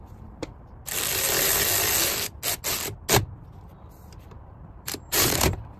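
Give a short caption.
Hand work on a car's front wheel hub: a run of light metal clicks, taps and scrapes.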